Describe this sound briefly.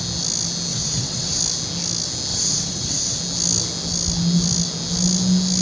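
Evening insect chorus.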